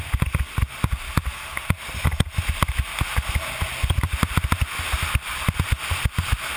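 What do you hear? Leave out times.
Skis running fast on groomed snow: a steady hiss and scrape from the edges, with wind buffeting on the microphone in low rumbling gusts.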